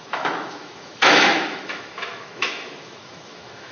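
Plastic buckets being put down and picked up: a loud hollow knock about a second in, with a few lighter knocks and handle clatters around it.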